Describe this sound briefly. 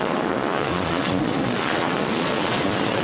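Large gas-fed fire effects on a film set burning with a loud, steady rushing noise and no sudden bang.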